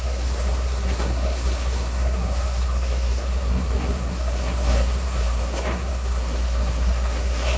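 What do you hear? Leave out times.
Long-reach excavator's diesel engine running steadily, with a few sharp knocks.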